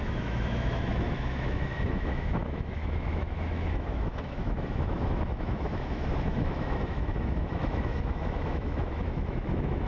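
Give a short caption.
Wind noise buffeting the microphone on a moving Suzuki Bandit motorcycle, over the steady running of its inline-four engine.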